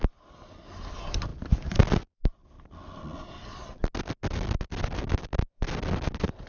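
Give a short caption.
Hand ice auger grinding and scraping through thick pond ice as its crank handle is turned, in uneven strokes with sharp scrapes. The sound cuts out abruptly several times, a sign of the microphone failing.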